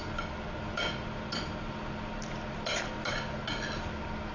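Cutlery clinking against a plate several times while someone eats, a few sharp separate clinks spread through, with one cluster about three seconds in. A faint steady hum runs underneath.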